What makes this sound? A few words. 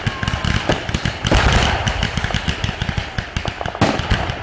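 fireworks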